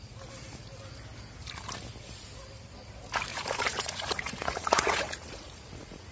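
Hands working a bundle of seedlings over wet, muddy ground. For about two seconds from the middle there is wet crackling and rustling, made up of many quick clicks and small splashes. Around it the sound is near silence.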